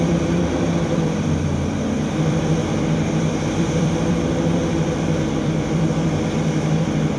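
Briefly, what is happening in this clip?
Large diesel engine of a Hitachi 3600 mining excavator running steadily under load, together with the haul truck it is loading. Its pitch dips and rises slightly a few times.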